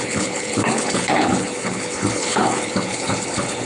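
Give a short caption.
Wooden spatula stirring and scraping chicken pieces around a kadai in irregular strokes, over a light sizzle of frying.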